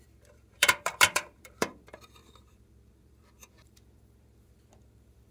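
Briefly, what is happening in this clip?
Small plastic containers and lids being handled and emptied over a glass dish.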